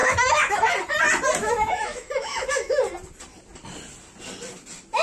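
Children laughing in high voices as they play tag. The laughter dies down about two and a half seconds in and breaks out again loudly near the end.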